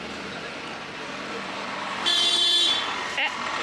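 A single vehicle horn toot, a held tone of under a second about two seconds in, over steady outdoor background noise. A sharp crack comes right at the end.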